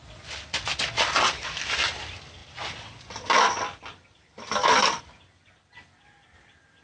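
A cloth rag scrunching as a paintbrush is wiped in it, then two short puffs of breath blown at the wet paint, about a second and a half apart.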